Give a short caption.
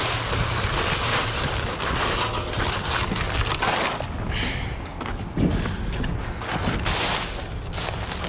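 Rock salt pouring and rattling from a bag into a broadcast spreader's plastic hopper: a steady, gritty rushing noise.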